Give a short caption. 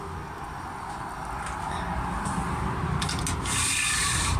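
Handling noise from a phone being carried by hand while walking, a low uneven rumble.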